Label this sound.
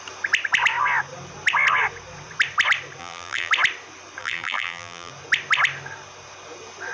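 quail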